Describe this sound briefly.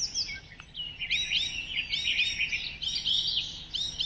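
Several songbirds singing at once in a dense, overlapping chorus of quick, high chirping notes.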